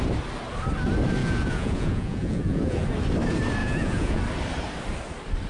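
Small waves breaking and washing up a sandy shore, in swelling surges, with wind rumbling on the phone's microphone.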